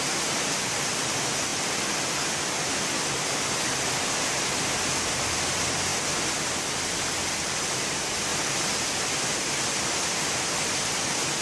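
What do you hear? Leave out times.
Heavy rain pouring down steadily, a dense even hiss.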